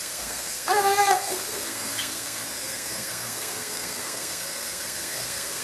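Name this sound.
baby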